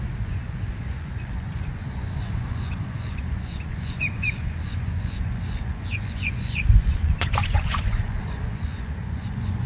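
Outdoor ambience by a lake: a steady low rumble of wind on the microphone, a continuous high insect trill, and short high chirps through the middle; a few sharp clicks about seven and a half seconds in.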